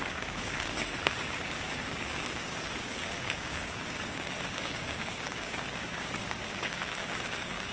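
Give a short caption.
Steady rain falling on a wet paved street, with scattered sharper ticks of single drops.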